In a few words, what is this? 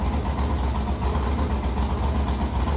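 V8 engine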